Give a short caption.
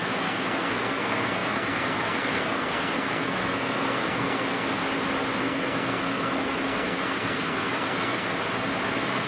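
C.R. Onsrud F98HM25 hybrid mill's spindle and cutter milling Ren foam tooling board on a 5-axis toolpath: a loud, steady machining noise with a faint steady hum and scattered short ticks.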